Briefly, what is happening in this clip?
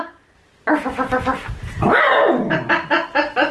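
Barking in quick repeated runs: a battery-operated skeleton dog toy's recorded barks, mixed with miniature schnauzers barking back at it.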